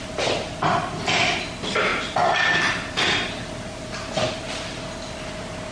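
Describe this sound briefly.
Clicks and knocks of kitchen things being handled off-camera: about a dozen sharp strikes.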